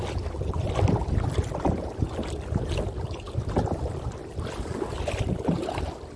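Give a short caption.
Kayak paddle strokes dipping and splashing in the water as the boat glides along.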